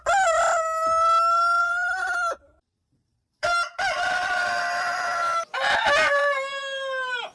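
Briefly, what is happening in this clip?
Roosters crowing one after another, about ten long crows from different birds, each a loud pitched call, separated by short gaps and abrupt cuts.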